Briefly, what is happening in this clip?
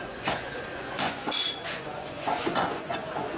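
Cleaver chopping meat on a wooden log chopping block.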